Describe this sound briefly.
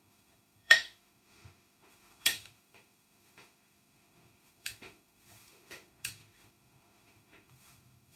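A spoon stirring chopped banana, apple and pomegranate in a glass mixing bowl, knocking and clinking against the glass at irregular intervals.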